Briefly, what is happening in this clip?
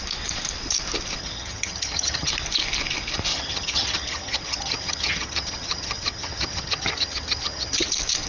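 A guinea pig biting and chewing pieces of raw pear.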